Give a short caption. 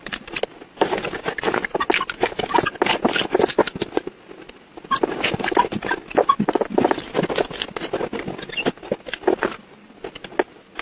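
LEGO bricks being handled and snapped together by hand: irregular small plastic clicks, taps and rattles as pieces are picked from a loose pile and pressed into place, with a few brief pauses.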